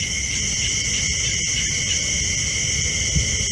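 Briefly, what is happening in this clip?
Chorus of insects, crickets, a steady layered high-pitched shrill.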